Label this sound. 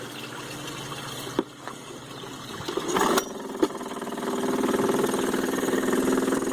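outboard motor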